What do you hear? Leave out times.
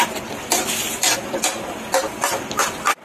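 Metal spatula knocking and scraping against a metal pan as chunks of beef are stirred and dry-fried in thick masala for beef kosha.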